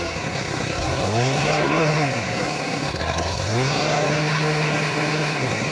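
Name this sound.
tiller engine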